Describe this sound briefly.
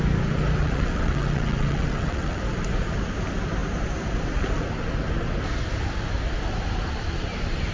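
Road traffic.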